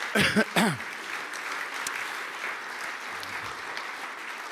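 An audience applauding steadily. About half a second in, two short, loud bursts of voice rise above the clapping.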